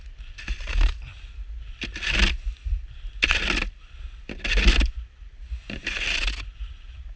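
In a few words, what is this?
snow shovel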